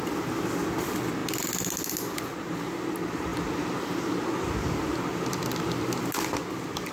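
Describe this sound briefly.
Unboxing handling noise: a shrink-wrapped retail box being handled and cut open, with several short crinkles and rustles of plastic film.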